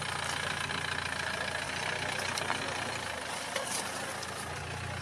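Volkswagen Sharan minivan's engine idling steadily with a low drone. A man's greeting is heard near the end.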